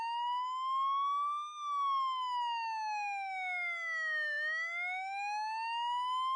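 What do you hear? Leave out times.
Police siren wailing.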